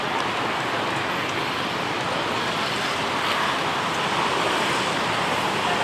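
Steady outdoor traffic noise: an even roar of passing cars and motorbikes.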